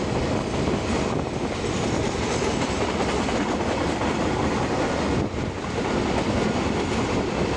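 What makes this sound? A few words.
freight train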